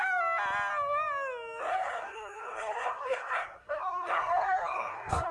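Husky howling: a run of long, wavering howls that slide down in pitch, with short breaks about one and a half and three and a half seconds in.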